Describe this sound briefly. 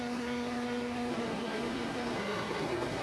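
Compact track loader's diesel engine running steadily with a constant droning hum.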